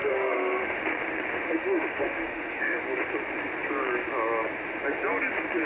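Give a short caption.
A voice received on 40-metre lower-sideband amateur radio, heard through the transceiver's speaker: thin and narrow, with a steady hiss of band noise behind it.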